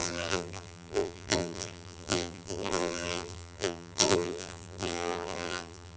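A spoon stirring sweet and sour sauce in a pan, knocking and scraping against the pan at irregular intervals, with a low sizzle of the cooking sauce underneath.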